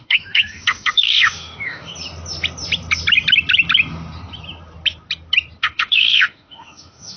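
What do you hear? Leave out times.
Striated grassbird (cica koreng) singing.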